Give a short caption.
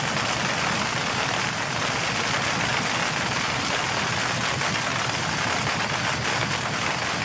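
Nitromethane-fuelled dragster engine running steadily at idle, loud and unbroken, as a fast even train of firing pulses.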